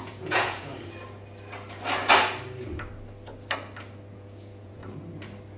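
Hand screwdriver turning a screw into the steel faceplate of a mortice deadlock in a wooden door: short grating scrapes of the screw biting, the loudest about two seconds in, and a sharp click near four seconds.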